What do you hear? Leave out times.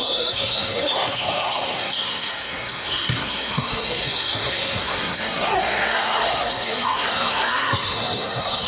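Basketball bouncing on a hardwood gym floor during play, with brief high squeaks, amid many overlapping, indistinct voices of players and spectators, echoing in a large hall.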